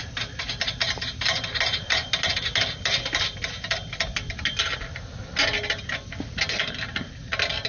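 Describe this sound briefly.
Small hand ratchet wrench clicking in quick runs as the nuts on U-bolt clamps are tightened, with short pauses between runs.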